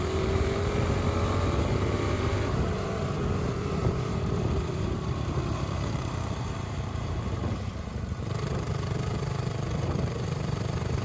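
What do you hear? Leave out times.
Mini bike's small four-stroke engine running hard under way, its pitch rising and falling as the throttle opens and eases, with a strong rush of wind across the microphone.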